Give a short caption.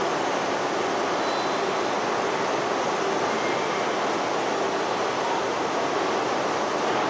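Steady, loud roar of forge-shop machinery: an even noise with no clear beat and no distinct hammer blows.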